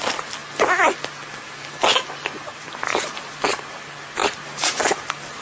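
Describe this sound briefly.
Black puppy suckling from a baby bottle: short, sharp sucking and smacking noises at irregular moments.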